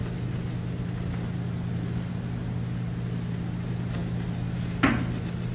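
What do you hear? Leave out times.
Steady low electrical hum from the sound system.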